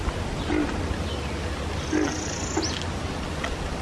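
Short, low grunting animal calls from the wetland, about four of them, each a second or so apart, over a steady low hum, with a brief high whine about halfway through.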